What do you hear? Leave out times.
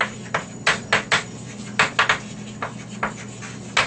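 Chalk writing on a chalkboard.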